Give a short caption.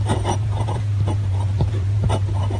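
Glass dip pen scratching over paper in short strokes and ticks, over a steady low hum.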